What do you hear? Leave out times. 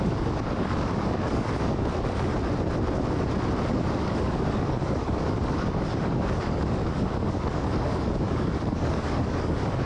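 A car driving along the road: steady, unbroken tyre and wind noise, heavy in the low end.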